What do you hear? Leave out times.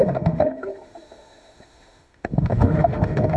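Heard underwater.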